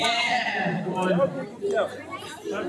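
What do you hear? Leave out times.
Several people talking over one another close by: crowd chatter.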